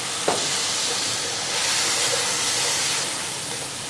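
Onion, tomato and spice masala in hot oil sizzling and hissing in a steel pot just after a little water has been poured in, with a wooden spoon stirring it and knocking against the pot about half a second in and again near the end.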